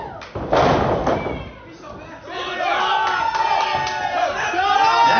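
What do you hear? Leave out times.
Wrestling crowd shouting and yelling.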